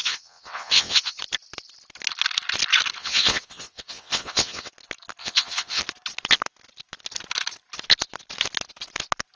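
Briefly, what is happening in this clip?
Irregular sharp clicks, knocks and rattles of hands and metal tools handling parts around a truck's front wheel hub and steering knuckle, with a few louder knocks now and then.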